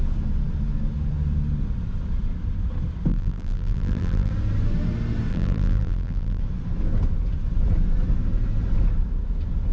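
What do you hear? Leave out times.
Car driving on city streets, heard from inside the cabin: a steady low rumble of engine and tyres on the road.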